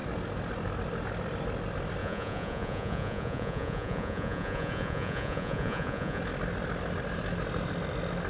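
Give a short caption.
Fishing boat's diesel engine running steadily, a dense low rumble that holds an even level throughout.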